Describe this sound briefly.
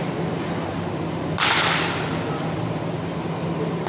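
Baseball batting practice.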